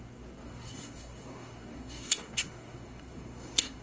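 Scissors snipping through 550 paracord ends, trimming the loose cords about a quarter inch from the weave: three short sharp snips, two close together a little past halfway and one near the end.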